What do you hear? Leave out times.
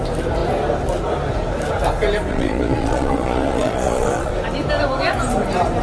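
Indistinct chatter of many people talking at once, overlapping voices with no single speaker standing out, over a steady low rumble.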